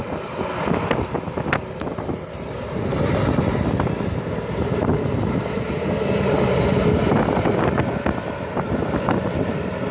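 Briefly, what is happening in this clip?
Personal watercraft engine running hard to drive water up the hose of a Jetovator, with the rush of the water jets and wind buffeting the microphone.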